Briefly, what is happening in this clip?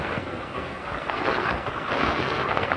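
Wind rushing over the microphone of a moving motorcycle, with the bike's engine and tyre noise underneath.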